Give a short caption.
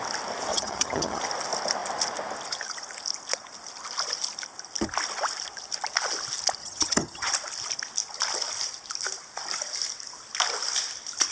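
Kayak paddle blades dipping and splashing in the water as the kayak is paddled along.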